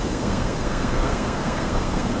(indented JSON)
{
  "title": "Siilotie, Oulu, Finland - Pigeons inside a defunct workshop",
  "date": "2020-05-03 17:38:00",
  "description": "Pigeons calling and flying inside a defunct workshop. You can also hear cars driving by and people speaking outside the workshop. Recorded with Zoom H5 with default X/Y capsule, noise removed in post.",
  "latitude": "65.04",
  "longitude": "25.43",
  "altitude": "5",
  "timezone": "Europe/Helsinki"
}